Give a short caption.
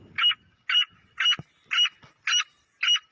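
Female grey francolin (teetar) calling.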